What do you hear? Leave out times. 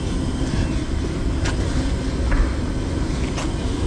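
Deutsche Bahn intercity train pulling out of the platform and rolling past, a steady low rumble with a few faint clicks.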